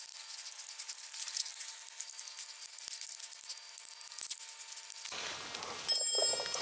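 Light clicks and ticks of small screws, nuts and a screwdriver as a small electric fan is screwed to a metal bracket by hand, with a louder, brief scrape near the end.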